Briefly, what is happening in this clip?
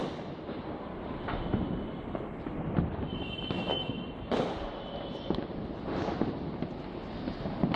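Many fireworks and firecrackers going off: a continual rumble and crackle of distant bursts.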